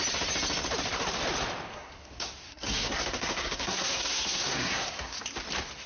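Submachine gun firing long bursts of automatic fire, with a short break about two seconds in before it opens up again.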